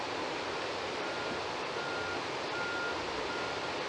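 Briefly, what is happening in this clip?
Water pouring through the open spillway gates of the Afobaka Dam, a steady rush that slowly grows louder, as the surplus water of an overfull reservoir is released into the river.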